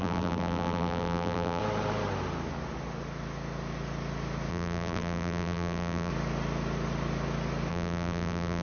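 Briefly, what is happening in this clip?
Cub Cadet Ultima ZT1 zero-turn mower's engine running just after starting.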